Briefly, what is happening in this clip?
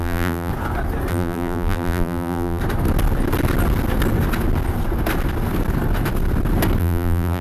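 Loud, steady rumble of a moving city bus from inside, with frequent rattles and clicks.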